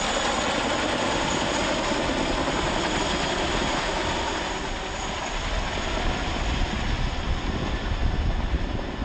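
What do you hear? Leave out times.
Helicopter rotor and engine noise with wind rush, in several spliced clips. The sound shifts abruptly at each cut.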